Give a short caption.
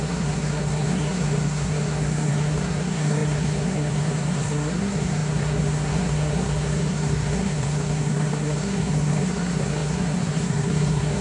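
Briggs & Stratton 13.5 XR single-cylinder engine of a 1-ton QH12 mini excavator running steadily.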